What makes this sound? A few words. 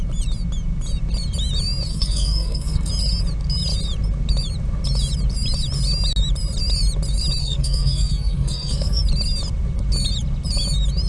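starling chicks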